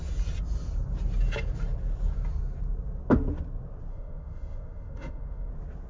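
Solid-wood splashback board being handled and set against a worktop: a few knocks of wood on wood, the sharpest about halfway through, over a steady low rumble.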